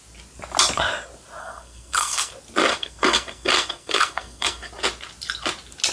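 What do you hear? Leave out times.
Close-miked eating: wet chewing and smacking of rice cake and dumpling soup.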